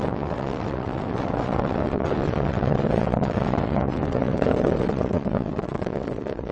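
Falcon 9 first stage, with its nine Merlin engines, in powered ascent: a steady rocket rumble full of rapid crackling pops, easing off slightly near the end.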